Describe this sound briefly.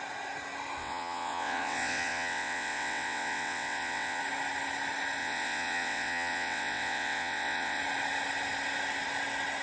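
Hand-held hair dryer blowing steadily, a constant rushing noise with a steady motor hum.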